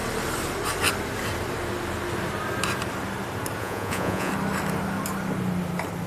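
Steel table knife sawing through steak and scraping against a cast-iron sizzle plate, with scattered sharp clicks of knife and fork tines on the iron, over a low hum.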